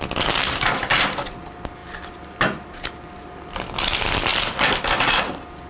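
A deck of tarot cards being shuffled by hand: two stretches of papery card shuffling, a short one near the start and a longer one in the second half, with a sharp tap of the cards in between.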